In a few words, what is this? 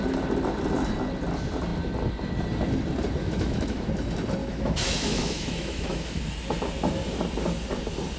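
train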